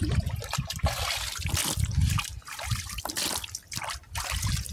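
Wet splashing and trickling of water among freshly caught fish, snakeheads among them, shifting in a little water in a plastic basin. It comes in irregular bursts, a few of them louder.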